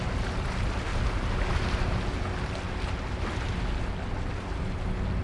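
Outboard motor running steadily as a boat passes at speed, with rushing water from the hull and a steady hum from the engine.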